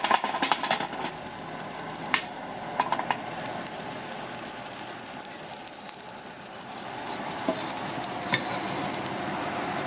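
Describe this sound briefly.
Dry-roasting in a metal pan: a utensil stirs and scrapes dry granules against the metal in several bursts of rattling and scraping, with a steady hiss between them.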